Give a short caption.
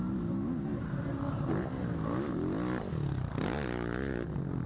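Motocross dirt bike engines revving hard, the pitch rising and falling as riders work the throttle.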